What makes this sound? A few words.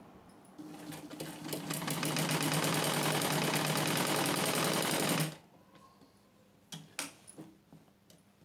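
sewing machine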